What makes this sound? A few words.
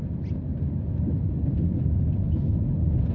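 road traffic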